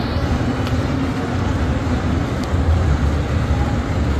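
Steady rushing noise of tropical-storm wind and heavy rain, with a low, uneven rumble underneath.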